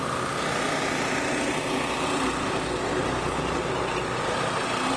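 Car engine running steadily as a car drives slowly out past, with a steady high tone over the engine note.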